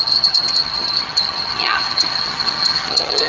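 Fishing reel being cranked to bring in a hooked fish: a steady high-pitched whir with faint ticking that starts just after the beginning.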